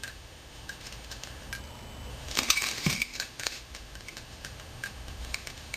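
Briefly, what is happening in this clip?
Three short bursts of metallic jingling as a small dog shakes and tosses a plush octopus toy.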